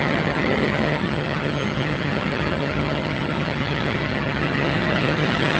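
Steady outdoor background rumble and hiss with no distinct single source, growing a little louder about five seconds in.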